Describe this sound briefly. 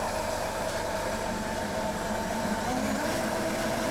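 Optimum high-speed blender running steadily, puréeing thawed raspberries with syrup into a coulis.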